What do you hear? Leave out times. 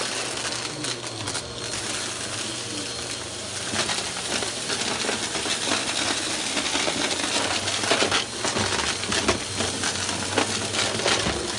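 Bagless upright vacuum cleaner running over carpet with its brushroll sucking up a patch of dry debris: a constant crunching, with grit rattling and clattering through the machine over the steady motor.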